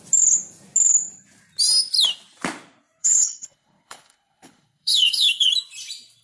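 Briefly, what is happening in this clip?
Male oriental magpie-robin (kacer) singing hard: sharp, high whistled notes and fast, sweeping warbled phrases in separate bursts with short pauses between, and a few brief clicks.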